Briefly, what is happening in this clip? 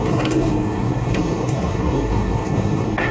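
Low steady room hum with a faint steady tone. A few light clicks come from trading cards being handled.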